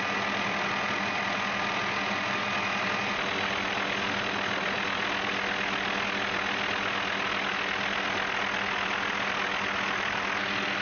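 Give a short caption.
Helicopter in flight heard from inside the cabin: a steady drone of engine and rotors with a low hum over a broad hiss.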